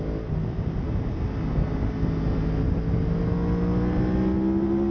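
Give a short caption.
2014 Yamaha YZF-R1's crossplane inline-four engine heard onboard at track speed.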